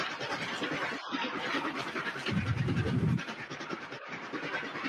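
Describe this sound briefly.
Steam locomotive running, its exhaust and running gear making a fast, even beat.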